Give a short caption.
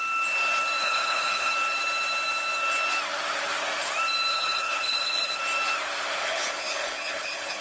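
CNC milling machine's end mill cutting an aluminium workpiece: a steady high-pitched whine over a hiss.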